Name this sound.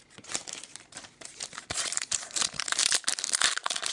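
foil wrapper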